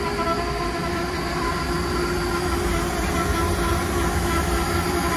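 MacNeil tunnel car wash machinery running: the conveyor and equipment motors give a steady hum, with several held tones over a low rumble.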